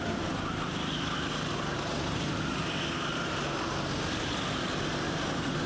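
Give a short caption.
Several small racing kart engines running on track, a steady drone whose pitch rises and falls again and again as karts accelerate out of corners and pass by.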